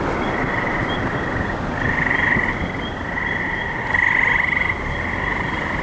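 A chorus of trilling frogs, steady and swelling louder twice, over the low road rumble of a car driving.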